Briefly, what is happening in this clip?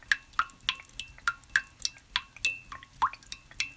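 Water dripping.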